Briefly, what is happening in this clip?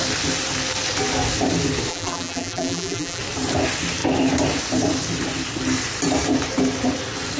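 Potatoes, tomato and green chilli sizzling in hot oil in a metal kadai as powdered spices are stirred in with a metal spatula, which scrapes and knocks against the pan many times at irregular intervals.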